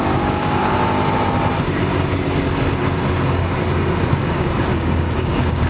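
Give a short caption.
Holden VR Commodore's 4.9-litre V8 heard from inside the cabin, pulling hard near 5,800 rpm.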